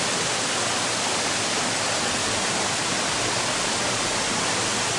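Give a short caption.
Mountain waterfall and its cascades pouring over rocks into a stream.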